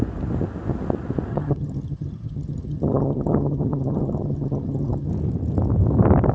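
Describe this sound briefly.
Wind buffeting the microphone of a camera on a moving bicycle: a rumbling noise that swells and fades in three long surges.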